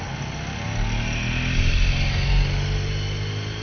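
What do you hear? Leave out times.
Motorcycle engines.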